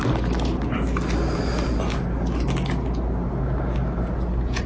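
Light crinkling and scattered small clicks of a small paper packet being handled and torn open, over a steady low hum.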